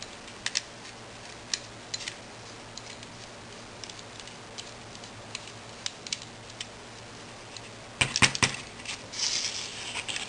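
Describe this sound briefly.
Scattered clicks, taps and light scrapes of a small screwdriver and metal parts being handled on a screwed aluminium jig.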